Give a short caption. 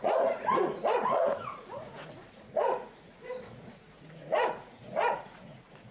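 Dog barking.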